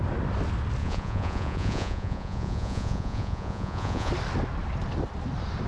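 Steady wind buffeting the microphone, with choppy water lapping against the hull of a small open boat.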